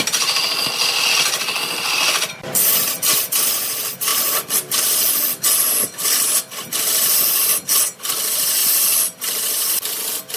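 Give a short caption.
Turning tool cutting a large redwood piece spinning on a wood lathe: a dense scraping hiss of wood being shaved, broken by many short gaps and abrupt changes.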